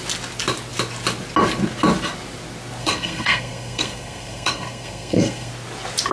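A knife clicking and scraping against a ceramic baking dish as a slice of pastry-wrapped stuffed pork tenderloin is cut and lifted out, in a string of separate sharp taps. Near the end the knife is laid down on a wooden cutting board with a louder knock.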